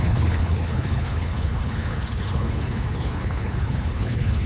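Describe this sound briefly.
New Holland 3630 Super Plus tractor's diesel engine idling steadily, a low even rumble.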